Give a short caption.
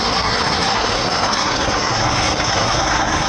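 A train's engine idling steadily.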